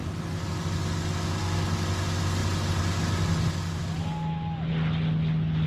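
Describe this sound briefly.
P-51D Mustang's Merlin V12 engine at takeoff power during the takeoff roll.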